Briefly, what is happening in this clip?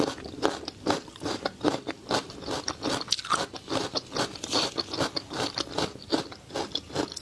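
Close-miked chewing of a mouthful of crispy flying fish roe: a dense, continuous run of sharp crunching and popping clicks.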